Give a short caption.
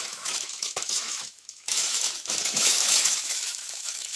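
Thin plastic food packaging crinkling in bursts as it is pulled open and handled.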